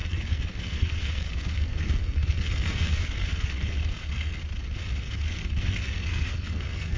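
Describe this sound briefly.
Kawasaki Versys 1000's inline-four engine running steadily at cruising speed, mixed with a constant low rush of wind on the microphone.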